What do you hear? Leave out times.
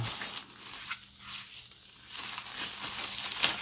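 A small white packaging bag being torn open and crinkled by hand: a run of crackles with a few sharp snaps.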